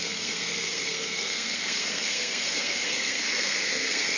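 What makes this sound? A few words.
model train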